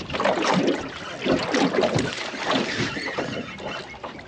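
Water splashing irregularly as a hooked small saratoga thrashes while it is fought on a spinning rod beside the boat.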